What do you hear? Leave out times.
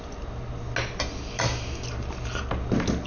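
Metal cutlery clinking and scraping against a plate and a serving pot during a meal: a few separate sharp clicks.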